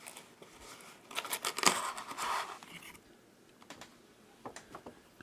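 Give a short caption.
Cardboard packaging being handled as a boxed model truck is pulled out of its shipping box: irregular scraping, rubbing and rustling of cardboard.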